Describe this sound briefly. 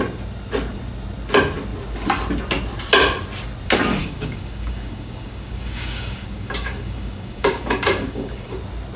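Metal guide rods of a delta 3D printer being handled and slid into its carriages and base.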